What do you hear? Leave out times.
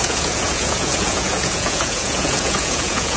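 Heavy rain on a moving car, heard from inside: a steady hiss with a few sharper taps of drops striking the body and glass.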